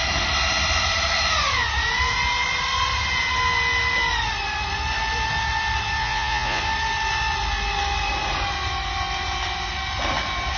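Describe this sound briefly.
A motor running with a steady whine.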